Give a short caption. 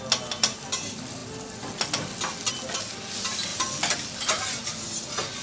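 Minced garlic sizzling in oil on a steel teppanyaki griddle.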